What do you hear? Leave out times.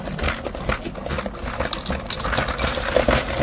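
Small hard candies rattling and clinking as they are tipped out of bottles onto a plate, in several short spells.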